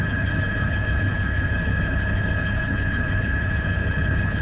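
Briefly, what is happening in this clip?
Steady helicopter engine and rotor drone: a low rough rumble under a constant high whine, unchanging throughout.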